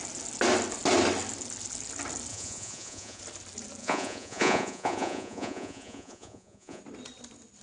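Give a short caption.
Thick mustard-and-poppy-seed gravy with lentil bori sizzling in a non-stick pan, with a wooden spatula stirring and scraping the pan in a dozen or so sharp strokes.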